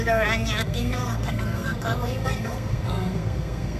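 Steady low rumble of a car driving, engine and road noise heard from inside the cabin. A voice talks over it for the first couple of seconds.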